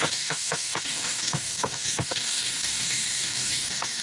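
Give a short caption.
A chef's knife slicing a carrot on a plastic cutting board.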